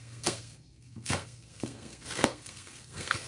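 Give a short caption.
Plastic bubble wrap crinkling and crackling as it is cut open with a knife and pulled away from a cardboard box, with irregular sharp snaps.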